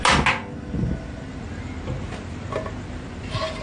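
Portable butane cassette stove being lit: two sharp clicks of the piezo igniter as the knob is turned, about a quarter second apart, and the burner catches.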